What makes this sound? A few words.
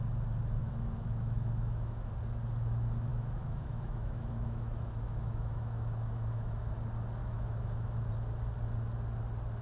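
engine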